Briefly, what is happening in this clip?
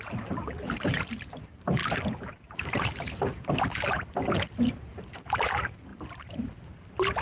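Water slapping and lapping against the side of a small wooden boat in irregular splashes.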